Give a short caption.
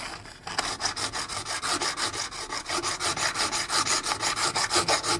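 Abrasive work on a small brass tube. First a steady rubbing hiss of sanding on abrasive paper.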